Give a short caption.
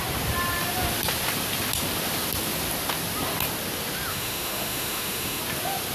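Bolo knife chopping at a green bamboo pole laid against a stone.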